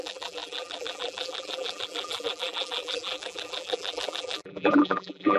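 Spirit-box noise running as fast, choppy, pulsing static with a steady hum under it. About four and a half seconds in it cuts to a muffled, filtered playback of garbled voice-like fragments: the noise-filtered 'spirit' response, captioned 'I was struggling'.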